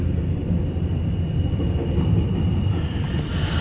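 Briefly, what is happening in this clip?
Intermodal freight train's cars rolling past with a steady low rumble, heard from inside a vehicle cab.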